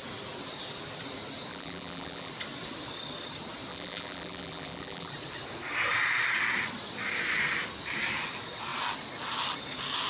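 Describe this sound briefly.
Crickets trilling steadily.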